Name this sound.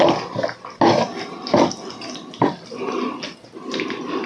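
chopsticks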